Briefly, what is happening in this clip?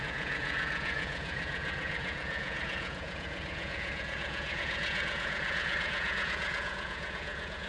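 GE AC4400CW diesel locomotive's 16-cylinder 7FDL engine working hard after throttling up: a steady deep rumble with a higher whine over it that swells and eases several times.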